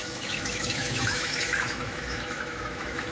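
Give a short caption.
Water running steadily into a toilet tank from the fill valve, left on while the flapper is off the flush valve, with a few small knocks as the new rubber flapper is fitted by hand.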